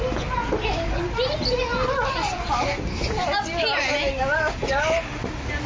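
Young children's voices babbling and calling out without clear words as they play, with a higher-pitched call about three and a half seconds in.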